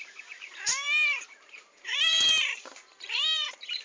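Black-and-white domestic cat meowing three times, about a second apart, each meow rising and then falling in pitch.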